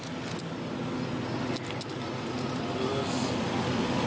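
Car engines idling in an enclosed parking garage: a low, steady rumble that slowly grows louder.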